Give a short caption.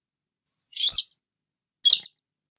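Sintar rail calls from a bird-lure recording.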